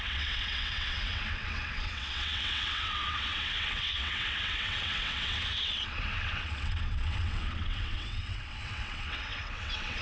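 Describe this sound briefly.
Rushing airflow buffeting the microphone of a paraglider pilot's camera during wingovers, mostly a deep rumble with a hiss on top.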